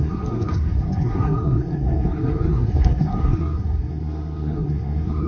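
Heavy machine's diesel engine running hard while travelling in high-speed mode, with a backup alarm beeping about once a second and light rattling from the cab.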